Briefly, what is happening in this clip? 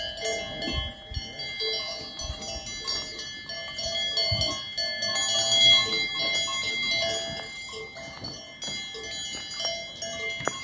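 Cowbells on grazing cattle ringing irregularly throughout, several bells at different pitches overlapping, with a few low rumbles now and then.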